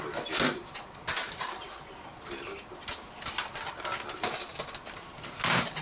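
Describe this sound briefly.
Sharp plastic clicks and knocks as a laptop keyboard is lifted and fitted back into the palmrest during reassembly, a handful of separate strikes.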